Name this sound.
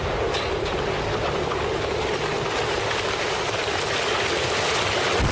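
explosion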